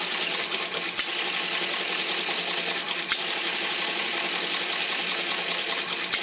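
One-third-scale model Economy hit-and-miss engine with buzz-coil ignition, catching as soon as its flywheel is spun by hand and then running steadily with a rapid mechanical clatter. A few sharper cracks stand out now and then.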